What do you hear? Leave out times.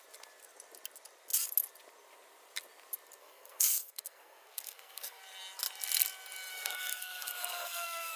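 Hand tools working on the 12 mm bolts that hold the engine on: scattered metallic clicks and clinks.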